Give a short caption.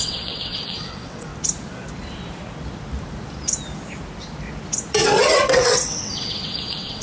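Utensils clattering and scraping against a cooking pot in three short bursts while biryani is being layered.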